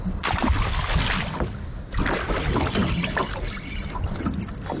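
Several sharp knocks and thumps on the aluminium hull of a small tinny in the first two seconds, then scuffing and handling noise.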